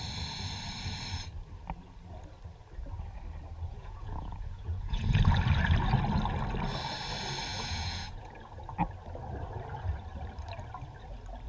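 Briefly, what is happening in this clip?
A scuba diver breathing through a regulator.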